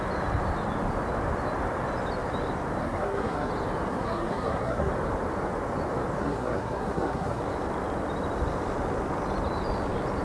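Steady outdoor background noise with wind buffeting the microphone and faint bird chirps scattered through. A brief rustle comes near the end.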